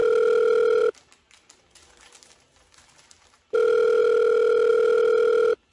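Telephone ringback tone, the sign that an outgoing call is ringing at the other end and has not yet been answered. It plays as a steady tone that stops about a second in and comes back for about two seconds after a pause of nearly three seconds.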